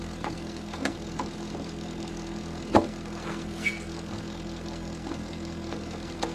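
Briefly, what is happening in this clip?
Plastic rear housing of a CRT monitor being fitted back over the tube.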